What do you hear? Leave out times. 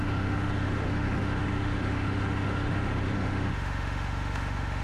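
Kawasaki W800's air-cooled parallel-twin engine running at low speed.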